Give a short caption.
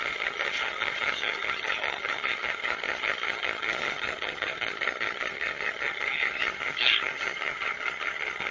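Vintage tractor engine running steadily under way through a hayfield, with a fine even pulse from its firing.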